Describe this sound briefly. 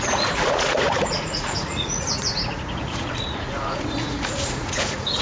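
Small birds chirping and singing on and off over steady outdoor background noise, with a few brief rushes of noise.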